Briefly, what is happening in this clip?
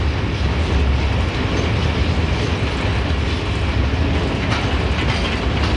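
Ballast train's wagons rolling along the track, wheels clattering steadily over the rail joints.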